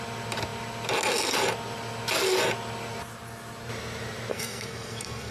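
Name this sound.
file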